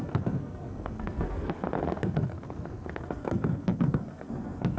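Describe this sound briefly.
Aerial fireworks shells bursting overhead in a steady barrage of bangs and crackles.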